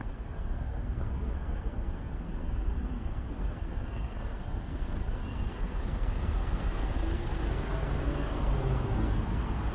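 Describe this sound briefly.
Steady road traffic.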